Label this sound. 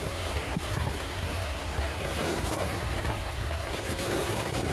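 rain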